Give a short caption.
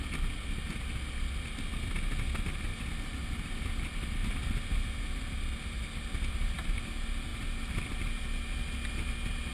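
Steady wind rush over the microphone of a Suzuki V-Strom DL1000 cruising at a constant speed, under the even drone of its V-twin engine.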